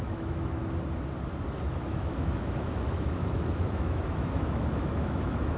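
Steady road and engine noise inside a moving car's cabin while cruising on a highway: a low, even rumble with a hiss of tyre and wind noise above it.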